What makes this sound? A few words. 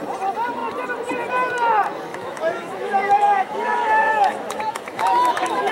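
voices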